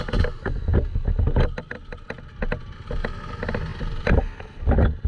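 Dirt bike being ridden over a bumpy track: the engine runs under a heavy low rumble, broken by frequent sharp knocks and rattles.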